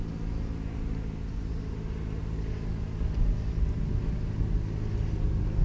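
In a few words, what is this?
boat motor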